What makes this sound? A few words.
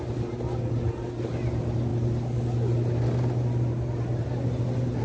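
engine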